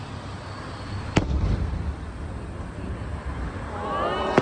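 Aerial fireworks: one sharp boom about a second in, followed by a low rumble, then near the end a quick run of bangs and crackling as many shells burst at once.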